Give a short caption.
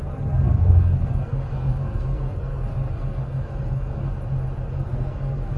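Steady low mechanical rumble of a bulk carrier's machinery, heard from the open deck while the ship is underway.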